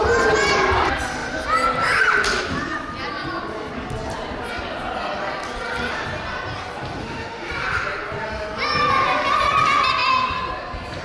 cologne, mainzer str, school ground, gymhall
in the afternoon, open gym for kids
soundmap nrw: social ambiences/ listen to the people in & outdoor topographic field recordings
mainzer strasse. school ground, 4 August 2009, ~15:00